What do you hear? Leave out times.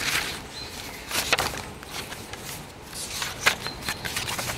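Paper and card pages of a handmade junk journal being turned by hand: irregular rustling with a few sharper snaps.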